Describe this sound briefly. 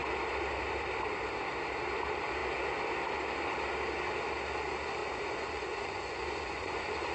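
WWV time signal on 15 MHz through a Tecsun GR-168 portable radio's speaker.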